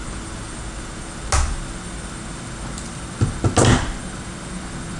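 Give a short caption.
Small sharp clicks and taps of hands working stripped wires into the screw terminals of a robot's motor-driver board, spaced out over a steady low background hiss.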